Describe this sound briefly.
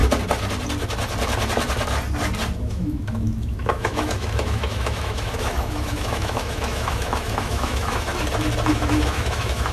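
Boar-bristle shaving brush scrubbing lather over a bearded face.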